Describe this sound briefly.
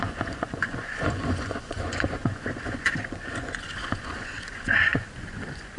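Ice axes striking and scraping hard frozen snow and ice, with crunching steps and clothing rustle close to the microphone, in an irregular run of short clicks and scuffs and a few louder scrapes.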